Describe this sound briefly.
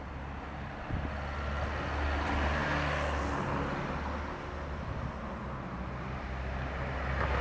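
Cars passing on a city street: two swells of engine and tyre noise.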